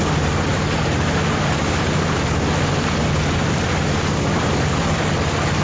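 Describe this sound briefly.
Motorboat engine running steadily under way, a constant low drone, with water rushing along the hull.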